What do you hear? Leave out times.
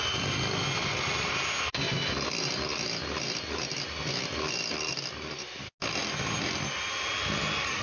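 Hand-held electric mixer with twin beaters creaming butter and sugar in a ceramic bowl.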